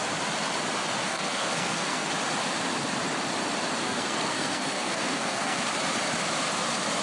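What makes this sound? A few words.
stream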